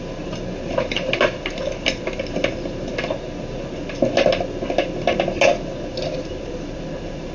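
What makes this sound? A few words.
bicycle pump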